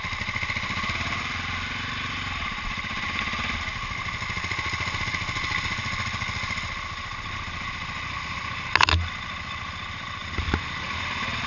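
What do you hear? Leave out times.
KTM EXC enduro motorcycles' single-cylinder four-stroke engines running at low, varying revs while picking along a rutted mud lane.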